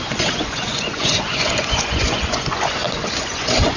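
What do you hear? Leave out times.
Knife cutting into a fish laid on a plastic cooler lid: scattered crackles and scrapes of the blade through scales and skin, with a few sharper knocks.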